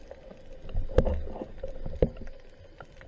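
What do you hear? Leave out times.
Muffled underwater sound from a camera on a speargun: irregular low rumbling surges of moving water with occasional sharp clicks and knocks.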